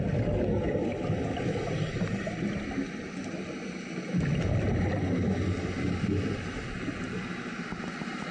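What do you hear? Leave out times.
Scuba breathing recorded underwater.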